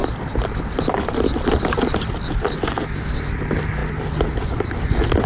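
A knife cutting up a bluegill for cut bait on a plastic bag: irregular clicks and crunches, over a low rumble.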